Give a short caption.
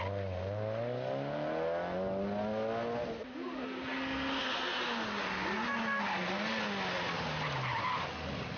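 Rally car engines revving hard, their pitch climbing and falling again and again through gear changes and braking as several cars in turn drive the stage at speed. Tyres squeal and skid in the corners.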